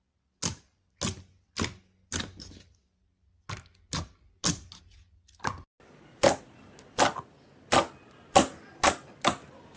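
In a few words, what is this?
slime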